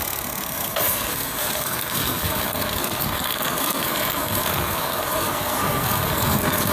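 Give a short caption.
A bicycle being ridden along a paved trail: tyre noise and rattle, with wind rumbling on the microphone.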